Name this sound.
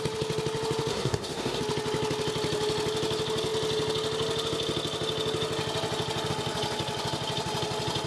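engine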